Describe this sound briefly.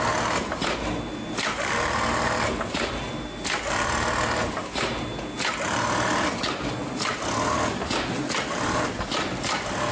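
Strobel KA-ED automatic pad-stitching machine running.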